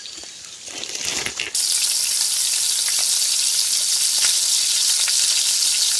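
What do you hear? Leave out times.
Food frying in a pan: a steady, high sizzling hiss.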